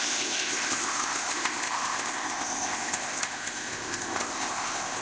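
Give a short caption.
N-gauge model electric trains (Keihan 1000 and 7200 series) running on curved track.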